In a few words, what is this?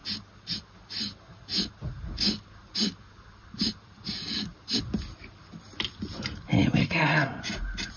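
marker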